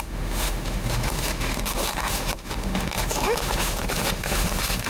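Plastic blister packaging of a backseat baby mirror being handled and worked open: crinkling with many short, sharp clicks, and one louder snap about two and a half seconds in.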